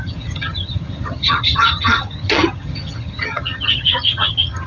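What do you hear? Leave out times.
Poultry calling.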